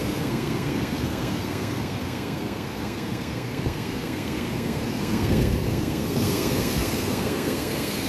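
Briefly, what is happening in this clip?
Sea waves breaking over shoreline rocks and washing back through them: a continuous rush of surf that swells and ebbs.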